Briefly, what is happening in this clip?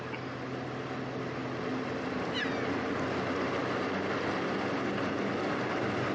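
Wind and choppy river water rushing steadily, with the low drone of a motoring boat's engine underneath.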